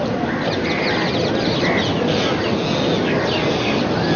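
Outdoor bird ambience: many short chirps and calls from several birds overlapping over a steady hiss.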